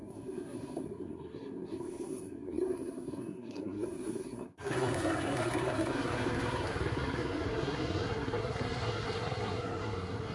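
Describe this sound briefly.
Wind and water noise.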